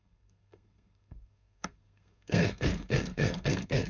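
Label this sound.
nitro engine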